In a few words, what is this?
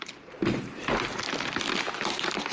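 plastic wrap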